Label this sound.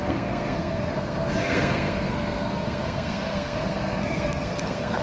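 ambient noise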